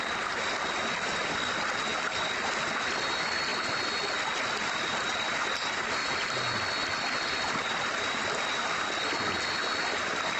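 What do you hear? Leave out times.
Steady rush of a river flowing over rocks.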